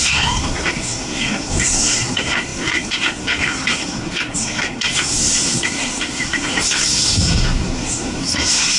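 Cloth rubbing over the stainless-steel lid of a benchtop autoclave in repeated hissing swishes, the strongest near the end, with many small clicks and taps from handling the lid.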